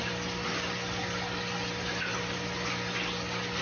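Aquarium pump or filter running: a steady electric hum with water moving, and a few faint light knocks.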